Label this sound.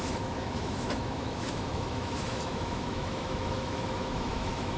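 engine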